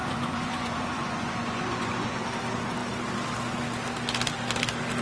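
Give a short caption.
Toy trains running on a model railroad layout.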